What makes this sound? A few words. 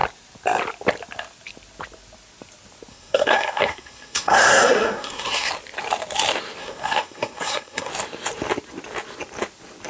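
liquid pouring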